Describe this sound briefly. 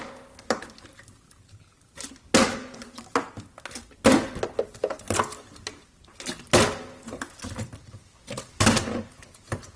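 Plastic water bottles being flipped and landing on a granite countertop.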